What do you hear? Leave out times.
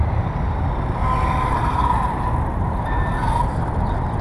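Electric motor of a radio-controlled 2wd Slash car whining in short spurts of throttle as the car drives across asphalt, over a steady low outdoor rumble.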